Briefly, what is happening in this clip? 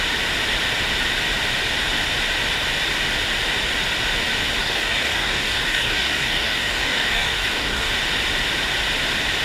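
Mountain stream rushing steadily, an even hiss of running water with no breaks.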